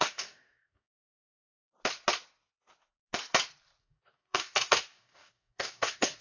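Airsoft pistol firing: sharp popping shots in quick bursts of two to four, with about a second's pause between bursts.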